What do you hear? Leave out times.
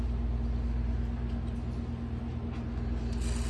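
Rotary telephone dial being turned by finger.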